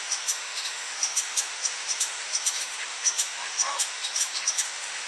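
A Canada goose gives a single honk about three and a half seconds in, a warning honk. Small birds chirp throughout, over frequent sharp ticks.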